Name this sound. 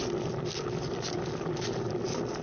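rustling leaves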